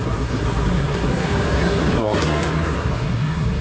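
Steady low hum of a vehicle engine running in the background, with a single spoken word about two seconds in.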